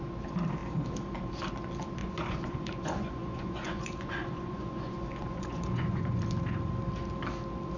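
Two small dogs, a West Highland white terrier and a small brown terrier, play-fighting on a sofa: mouthing and nipping at each other, with scattered small clicks and scuffling on the cushions and a few soft low grumbles.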